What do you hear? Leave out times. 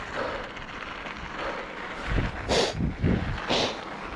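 Mountain bike rolling over a dirt and gravel trail, with tyre noise and wind across the camera microphone.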